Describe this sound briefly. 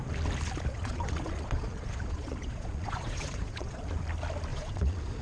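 Kayak paddle blades dipping and pulling through calm sea water in steady strokes, with water washing along the hull and an occasional sharp click.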